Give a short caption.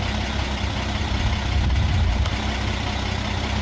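1937 Terraplane pickup's flathead straight-six running steadily, warming up after a cold start.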